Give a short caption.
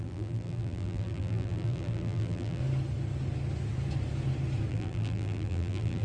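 Motorboat engine running steadily at cruising speed, heard from on board.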